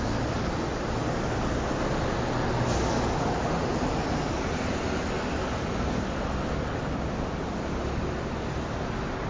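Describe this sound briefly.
Steady city road traffic: cars passing on a wet street, their tyres hissing, the noise swelling and easing as vehicles go by.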